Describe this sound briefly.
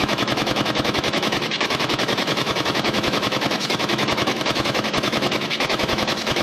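SB7 spirit box sweeping through radio stations.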